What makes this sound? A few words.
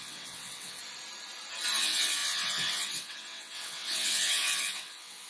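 angle grinder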